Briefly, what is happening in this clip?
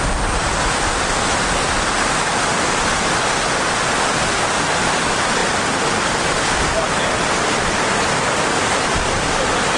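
Plaza fountain with a tall jet and water spilling over a long ledge into a pool: a steady, loud rush of falling and splashing water.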